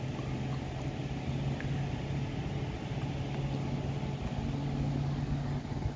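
Truck engine idling, a steady low hum.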